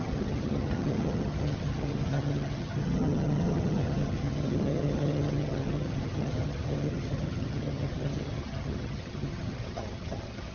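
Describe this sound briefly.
Steady rain with thunder.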